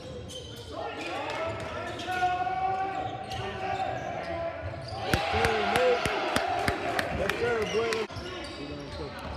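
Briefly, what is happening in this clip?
Basketball bouncing on a hardwood gym floor as players dribble during a game, with many sharp knocks and players and coaches calling out.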